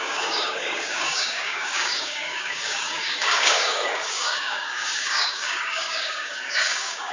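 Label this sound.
bird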